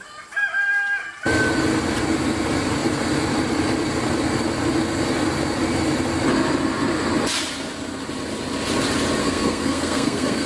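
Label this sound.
machine motor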